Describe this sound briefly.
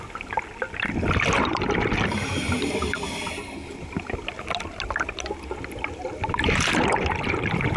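A scuba diver's regulator breathing underwater.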